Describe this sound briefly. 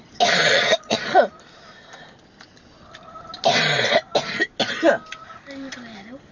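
People talking in Nepali over a meal, with several louder bursts of voice and scattered small clicks and knocks between the words.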